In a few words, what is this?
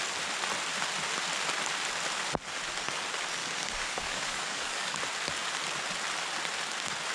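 rain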